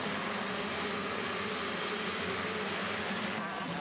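A full field of motocross bikes accelerating hard off the start, many engines at high revs together. About three and a half seconds in the sound changes abruptly to fewer, more distant bikes.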